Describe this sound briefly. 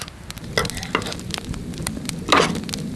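Campfire crackling.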